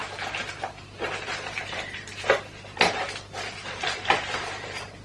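Small cardboard box being handled and rummaged through by hand: rustling with scattered light clicks and taps of small parts inside.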